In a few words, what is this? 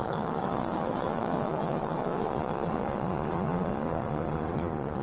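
tractor engine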